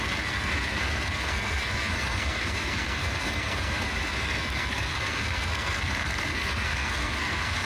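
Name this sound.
roller coaster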